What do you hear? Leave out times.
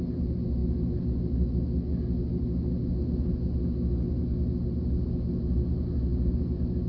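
A steady low mechanical hum, even in pitch and level throughout.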